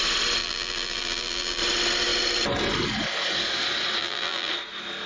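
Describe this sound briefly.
Wood lathe spinning a wooden blank while hand-held turning tools cut it: a steady scraping hiss of the tool on the wood over the lathe's hum.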